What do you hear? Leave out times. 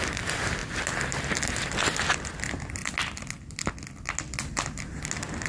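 Wood campfire crackling, with irregular sharp pops scattered throughout.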